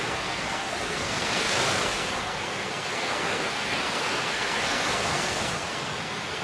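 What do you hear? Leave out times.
Small Baltic Sea waves breaking and washing up a sandy beach.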